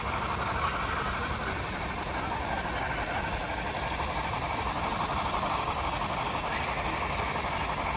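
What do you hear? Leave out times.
Steady background noise of a busy train-show hall: crowd chatter mixed with the running of model trains on the layouts.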